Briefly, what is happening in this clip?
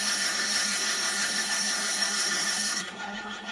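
Starter motor cranking the carbureted 2.8 V6 of a 1986 Chevrolet Celebrity with a steady, rhythmic chug, and the engine does not catch. It is a cold crank after about two and a half months of sitting, done before the accelerator is pumped.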